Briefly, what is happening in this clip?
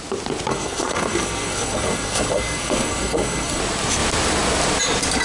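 Clear shrink-wrap plastic film crinkling and rustling as it is folded by hand around a cardboard box, with scattered sharp clicks and taps on the counter. A louder crackle comes late on.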